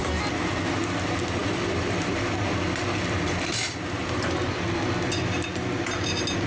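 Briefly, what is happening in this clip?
Steady low kitchen hum with a few light clinks and knocks of cookware and utensils.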